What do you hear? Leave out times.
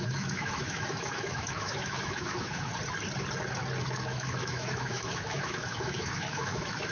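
Water from a small fountain spilling steadily into a koi pond, a continuous splashing trickle.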